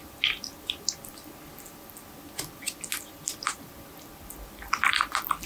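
Silicone spatula stirring pieces of pink chocolate into warm cream in a glass bowl to melt them into ganache: scattered soft clicks and scrapes against the glass, busiest near the end.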